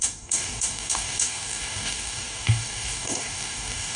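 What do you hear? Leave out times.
Chef's knife slicing kabana sausage on a wooden cutting board.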